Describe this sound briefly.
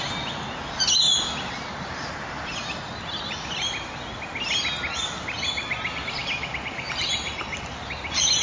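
Small birds chirping and calling over and over, in short bursts, over a steady background hiss.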